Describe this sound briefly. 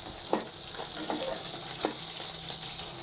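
A kitten meows briefly.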